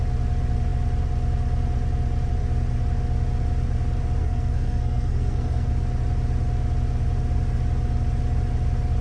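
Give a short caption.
City bus running with a steady low hum and a faint constant whine over it, unchanging throughout.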